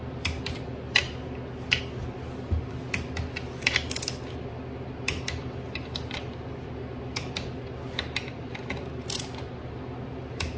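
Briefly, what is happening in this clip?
Torque wrench ratcheting and clicking on the valve body bolts of a Mopar 904 automatic transmission as they are brought up to 100 inch-pounds.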